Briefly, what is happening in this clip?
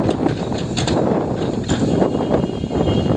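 JCB 3DX backhoe loader's diesel engine running steadily under load while the backhoe arm digs a trench in dry soil.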